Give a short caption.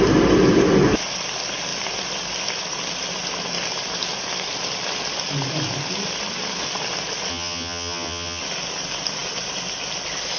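Fish curry simmering in a kadai: a faint, steady sizzling hiss.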